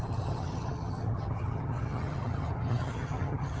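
Marker rubbing and scratching on paper as a shadow's outline is traced, over a steady low hum.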